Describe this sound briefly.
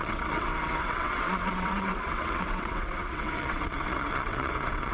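Shifter kart's two-stroke racing engine at full racing pace, heard from onboard. It is loud throughout, and its pitch climbs and drops again and again as it revs through the gears on the straights and comes down for the corners.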